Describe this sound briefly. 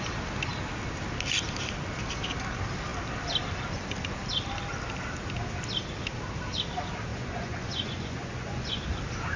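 A bird chirping over and over in short, high notes, over a steady low rumble.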